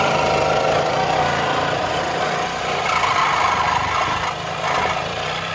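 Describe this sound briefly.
Reciprocating saw cutting through the sheet-metal floor pan and rocker sill of a Honda Civic, the blade rattling through the steel, its level rising and falling as it bites.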